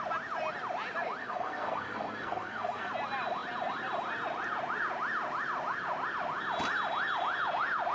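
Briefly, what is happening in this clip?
Ambulance siren in a fast yelp.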